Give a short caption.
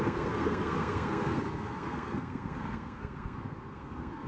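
Heavy freeway traffic: a steady rush of cars and trucks passing at speed, swelling and easing.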